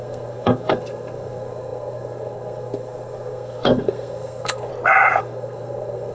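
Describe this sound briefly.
Aluminium drink cans and a plastic water bottle handled on a desk.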